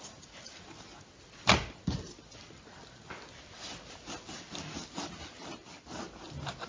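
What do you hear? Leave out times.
Raw beef being handled on a wooden cutting board.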